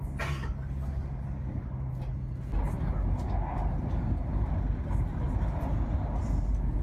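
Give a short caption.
Running noise heard inside a passenger train travelling at speed.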